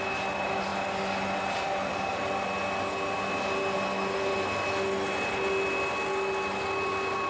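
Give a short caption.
BDZ class 07 'Ludmilla' diesel locomotive's V16 engine working under load as it hauls a freight train past, a steady deep drone with a high whine above it, growing slightly louder as it approaches.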